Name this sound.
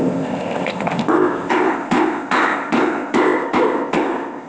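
hammer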